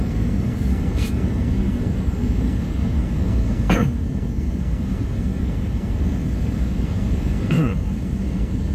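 Steady low roar inside the cabin of a Boeing 737-800 on final approach: its CFM56-7B engines and the airflow over the fuselage. Two brief falling-pitch sounds cut through it, about four and seven and a half seconds in.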